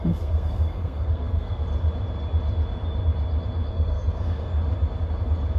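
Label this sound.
locomotive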